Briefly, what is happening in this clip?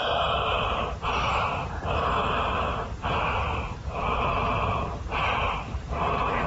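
A man breathing warm breath onto a small child's cupped hands to warm them: a faint series of about nine long, breathy exhalations with short pauses between.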